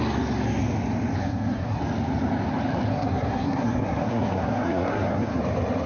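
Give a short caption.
A field of 700-horsepower winged sprint cars racing on a dirt oval, their V8 engines blending into a loud, steady drone.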